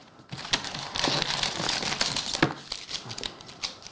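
Plastic and foil packaging crinkling and rustling as a trading-card box is handled and its foil-wrapped packs are pulled out, with scattered light clicks.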